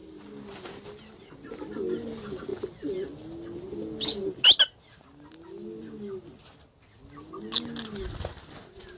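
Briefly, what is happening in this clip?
Birds calling.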